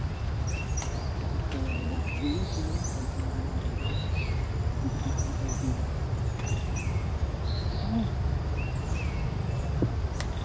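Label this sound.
birds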